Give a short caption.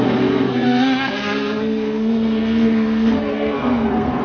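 Ferrari SF-23 Formula 1 car's 1.6-litre turbocharged V6 running hard on track, its note rising and falling as it works through the gears.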